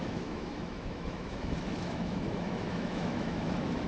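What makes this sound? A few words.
freight train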